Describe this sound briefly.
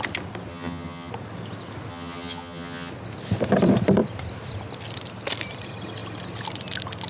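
Water splashing as a small northern pike thrashes at the surface beside a kayak while it is landed by hand.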